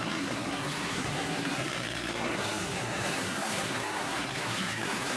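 A pack of motocross engines, solo bikes and sidecar outfits, running hard together, their pitches rising and falling as they rev.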